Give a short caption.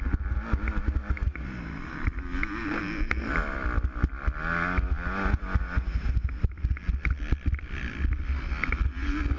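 MX2-class motocross bike engine revving hard and dropping off again and again as the rider accelerates, shifts and brakes around the dirt track.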